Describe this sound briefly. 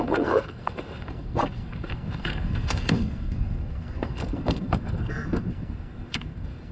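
Scattered knocks and clunks of gear being handled in a plastic kayak.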